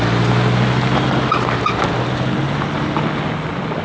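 Four-wheel-drive pickup towing a loaded trailer pulling away on gravel, its engine running steadily and slowly fading as it drives off. A couple of light clinks near the middle.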